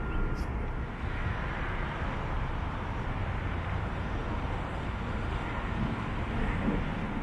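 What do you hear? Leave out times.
Steady outdoor road-traffic noise from a wide street, with no single vehicle standing out.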